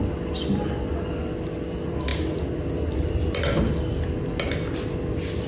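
Three sharp clinks of a metal spoon against a glass plate, about a second apart around the middle. Under them runs a steady faint high-pitched chirr and a low hum.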